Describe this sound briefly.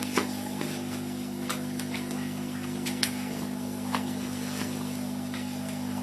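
Steady low electrical hum with scattered light clicks and taps.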